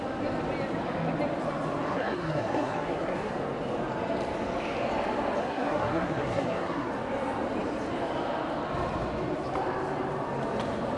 Small hall ambience at Opole main train station. There was a large group of people at the moment of recording. Gear used: Sony PCM-D100.